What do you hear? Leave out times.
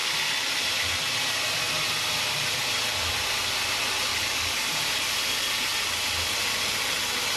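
Home-built band sawmill running, its blade sawing lengthwise through a teak log with a steady, loud noise.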